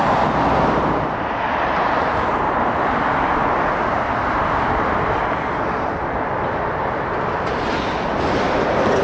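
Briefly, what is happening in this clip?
Motorway traffic with heavy lorries passing at speed: continuous tyre noise and diesel engines that swell as each lorry goes by and ease off between them.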